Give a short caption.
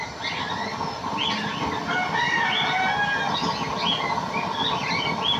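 Many small birds chirping in quick, short calls over a steady background hum.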